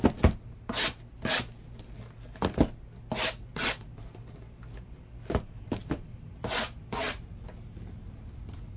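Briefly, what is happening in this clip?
Sealed trading-card boxes being handled and unwrapped: a dozen or so short, irregular scraping and tearing noises of cardboard and wrapping, over a steady low hum.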